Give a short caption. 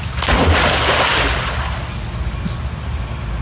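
A cocker spaniel leaping into a swimming pool.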